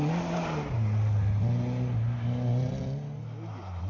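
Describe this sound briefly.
Rally car engine on a snowy stage, its pitch rising and falling over and over as the driver works the throttle, growing louder as the car approaches and passes.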